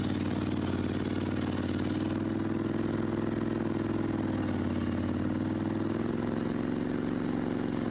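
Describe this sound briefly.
Riding lawn mower engine running hard without a break.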